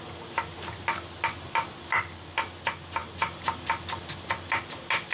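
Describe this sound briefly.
Kitchen knife chopping shallots and garlic on a round wooden chopping board.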